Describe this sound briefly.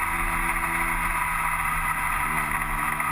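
Racing engine of a 1960 Cooper T-52 Formula Junior, heard from the cockpit under way. Its note climbs under throttle for about half the time.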